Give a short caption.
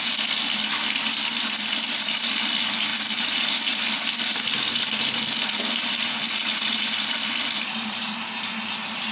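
Water running from a tap into a sink.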